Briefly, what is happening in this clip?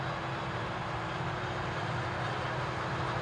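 Claas Jaguar forage harvester chopping maize and blowing it through its spout into a trailer, with the John Deere 7R tractor pulling the trailer running alongside.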